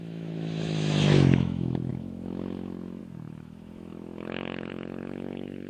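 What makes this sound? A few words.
race vehicle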